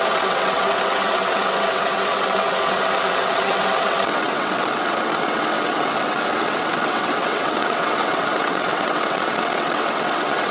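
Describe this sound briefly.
Metal lathe running with a steady whine of several tones from its gearhead, while the cutting tool turns a pointed centre on a steel piece in the chuck.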